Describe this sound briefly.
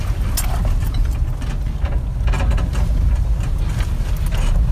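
Jeep driving slowly over a rocky dirt trail, heard from inside the cab: a steady low engine and tyre rumble, with frequent sharp clicks and rattles as it jolts over the rocks.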